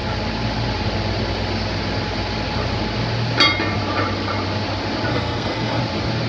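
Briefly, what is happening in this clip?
Plate-loaded barbell set down hard on a rubber floor.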